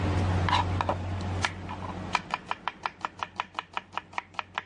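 Kitchen knife slicing an onion against a wooden chopping board: a quick, even run of cuts, about five a second, starting about two seconds in. Before it, a steady low hum with a few knocks.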